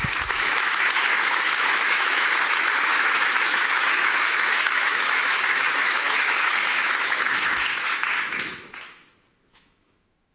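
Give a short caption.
Audience applauding: a few first claps.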